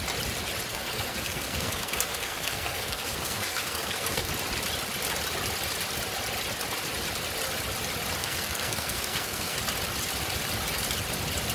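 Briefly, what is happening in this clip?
Heavy rain falling steadily, with a few sharp ticks of drops striking hard surfaces.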